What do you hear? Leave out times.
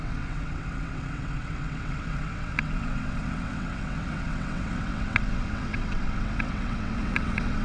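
ATV engine running steadily while riding a gravel road, with scattered sharp ticks over it.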